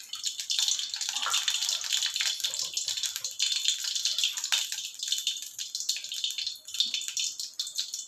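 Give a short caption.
Sesame oil heating in an aluminium kadai, sizzling steadily with many fine crackles, a sign that the oil is getting hot enough for tempering.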